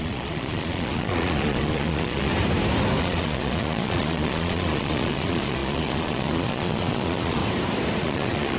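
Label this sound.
ocean waves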